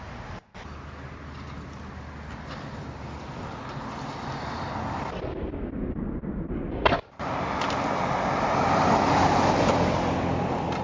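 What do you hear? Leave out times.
Stunt scooter wheels rolling on concrete, swelling as the rider comes closer, with a few sharp clacks of the deck and wheels hitting the ground. Under them is a steady outdoor hum of traffic, and the sound cuts out briefly several times.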